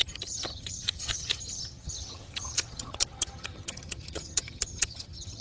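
Puppy crunching dry kibble from a bowl: a quick, irregular run of crisp crackles and clicks, with birds chirping in the background.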